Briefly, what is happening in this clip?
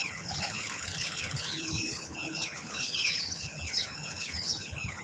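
Hands crushing and crumbling lumps of dry red dirt in a bucket, with soft crunching and thuds. Over it, small birds chirp steadily.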